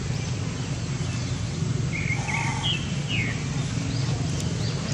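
Outdoor background with a steady low rumble, and a few short high chirps a little past halfway through.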